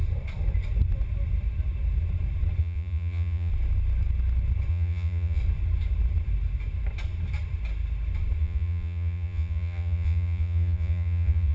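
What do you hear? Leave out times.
Onboard sound of a scale RC crawler driving over a dirt trail: a steady low rumble through the body-mounted camera.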